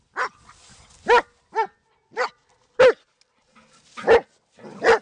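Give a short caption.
Black German Shepherd barking, about ten quick, loud barks in irregular bursts.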